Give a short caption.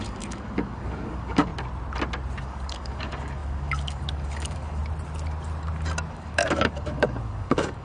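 Pool filter pump running with a steady low hum while the filter is backwashed, with a few scattered clicks and knocks from handling at the skimmer.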